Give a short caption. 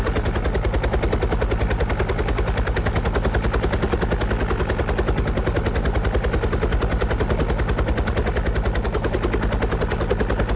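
Rotor blades chopping steadily and rapidly over a low hum, with no change in pace or loudness.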